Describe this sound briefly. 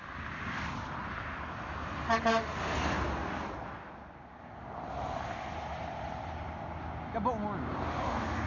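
Highway traffic passing, tyre and engine noise of cars and semi trucks.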